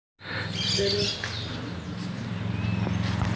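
Birds chirping with short whistled calls over a faint steady low hum, after the sound drops out completely for a moment shortly after the start.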